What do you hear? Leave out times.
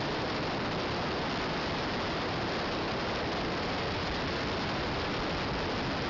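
Loud, steady wind buffeting the microphone of a camera on a motorcycle riding at road speed, mixed with the bike's engine and tyre noise.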